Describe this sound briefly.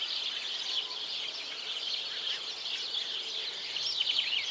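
Outdoor wildlife ambience.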